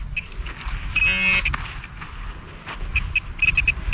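Handheld metal-detector pinpointer beeping in quick bursts of a high tone as it is probed into a dug hole, signalling metal close by: beeps at the start, a short buzz about a second in, then faster beeping again from about three seconds in. Soil rustles and scrapes under the hands beneath it.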